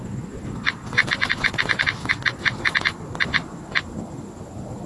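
Typing on a smartphone's on-screen keyboard: one click, then a quick run of sharp key-press clicks at about eight a second for two seconds, then a few spaced clicks.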